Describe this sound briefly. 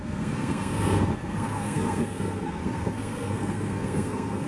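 Class 390 Pendolino electric train passing at speed: a steady rush of wheels on rail and air, with a faint high whine coming and going.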